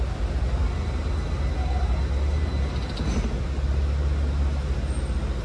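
Hong Kong VVVF double-decker tram running along the street, a steady low rumble of wheels on rail and motor, with road traffic around it.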